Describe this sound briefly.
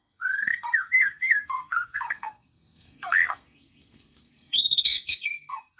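White-rumped shama singing vigorously in separate phrases: whistled slurring notes and long, fast trills of rapidly repeated notes, with short pauses between the phrases.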